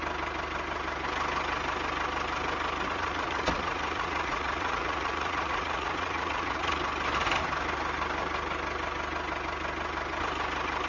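Tractor engine running steadily at a knocking, diesel-like idle, holding an even pitch without revving.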